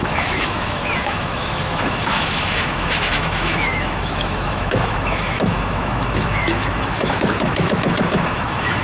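Fishing tackle being handled at the bankside: a couple of sharp knocks, then a quick rattling run of clicks near the end. Birds chirp faintly throughout.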